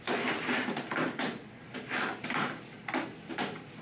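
A cat pawing and pushing at the wire door of a plastic pet carrier, rattling the metal grille in a string of sharp clicks, about two a second, the loudest about two and a half seconds in.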